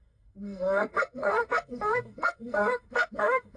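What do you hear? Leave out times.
Hand-blown goose call: a series of close, loud honks, each breaking from a low note to a higher one.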